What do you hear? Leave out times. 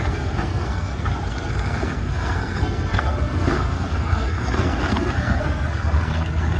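Sailboat under sail through light chop: a steady wash of water along the hull and wind buffeting the microphone.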